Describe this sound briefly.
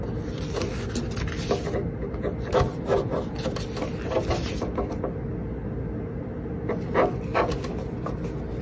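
Glossy paper pages of a printed booklet being turned and handled by hand: several short bursts of crisp rustling and rubbing.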